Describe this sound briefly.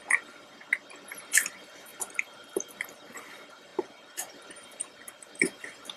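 Close-miked mouth sounds of chocolate cake being eaten: wet chewing and smacking.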